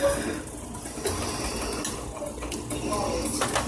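A few faint, scattered clicks of a metal fork against a glass baking dish as it pulls apart oven-baked ribeye steak.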